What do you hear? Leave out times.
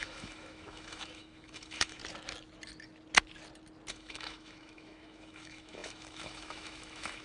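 Hand pruning shears cutting grapevine wood: a few sharp snips.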